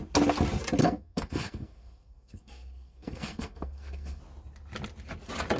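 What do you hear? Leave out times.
Parts of a scooter cylinder kit being handled and set down on a polystyrene box.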